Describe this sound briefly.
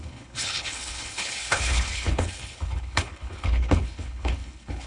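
Steel spoon stirring and scraping a sautéing tomato and onion mixture in a stainless steel kadai, with the food sizzling in oil.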